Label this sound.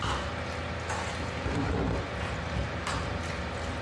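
spoon and bowl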